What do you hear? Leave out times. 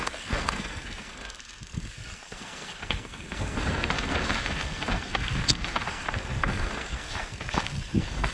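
Mountain bike riding down a rough dirt trail: wind rushing over the microphone, tyres on dirt and stones, and the bike rattling with frequent knocks over bumps.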